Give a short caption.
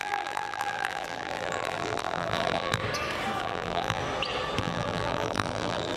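Basketball game in a large gym: the ball bouncing on the hardwood floor and players and spectators calling out, all echoing in the hall.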